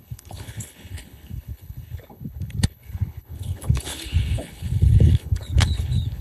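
Wind gusting on the microphone, with a couple of sharp clicks as a baitcasting rod and reel is cast and wound in. A run of short high chirps comes near the end.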